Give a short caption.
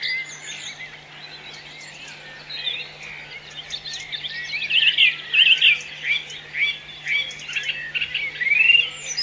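Songbirds singing.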